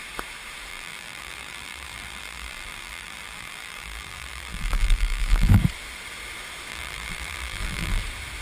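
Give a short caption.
Steady rush of a mountain stream cascading down a rock canyon.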